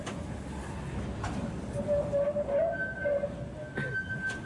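Old PCC tram moving on its rails, its wheels squealing with a wavering tone, joined by a higher steady squeal about three seconds in. Several sharp clicks come from the wheels running over rail joints.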